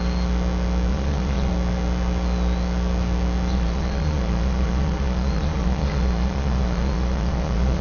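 Steady electrical hum and hiss from the nest cam's microphone feed, with faint short high chirps about six times.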